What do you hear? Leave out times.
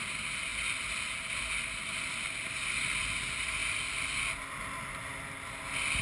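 Propeller engine of a Pitts aerobatic biplane circling close by.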